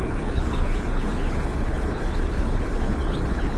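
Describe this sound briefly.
Steady low rumbling outdoor ambience.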